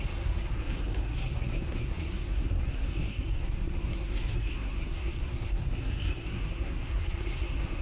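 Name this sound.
crow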